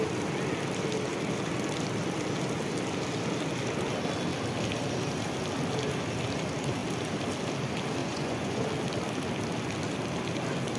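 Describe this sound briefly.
Heavy rain falling steadily on wet ground and puddles, an even hiss of drops that neither swells nor fades.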